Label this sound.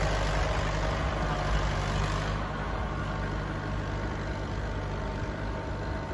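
tractor engine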